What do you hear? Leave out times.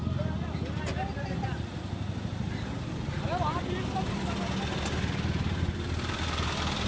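Diesel engine of a mobile crane running steadily, with a crowd of people talking around it.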